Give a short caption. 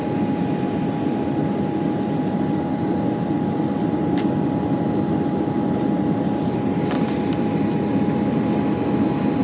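Airliner cabin noise on final approach, heard from a window seat.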